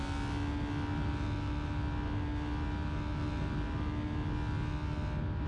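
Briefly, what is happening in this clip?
TVS Apache RR 310's single-cylinder engine running at steady high revs at speed, over a steady rush of wind noise.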